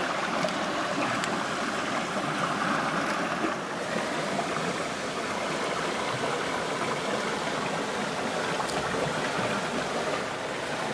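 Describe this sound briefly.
Water of a small spring-fed river flowing steadily.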